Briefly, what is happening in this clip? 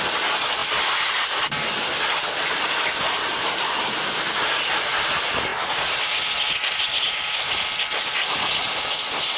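Pressure washer gun spraying a high-pressure water jet onto a motorcycle and the dirt beneath it, a steady hiss of spray.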